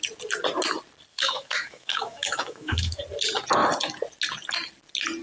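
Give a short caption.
A person chewing a mouthful of chicken and rice.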